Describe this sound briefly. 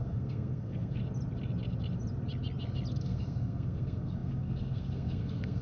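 Small birds chirping in short, quick clusters on and off, over a steady low hum of outdoor background noise.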